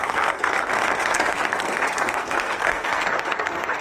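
Small audience of seated people clapping: steady applause.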